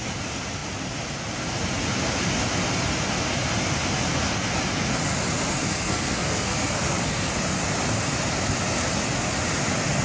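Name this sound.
mudflow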